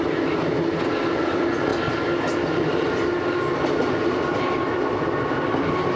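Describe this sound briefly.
Takamatsu-Kotohira Electric Railroad's retro electric train (1000-type and 5000-type railcars) running along the line, heard from the cab. A steady whine rises slowly in pitch over continuous wheel-on-rail noise.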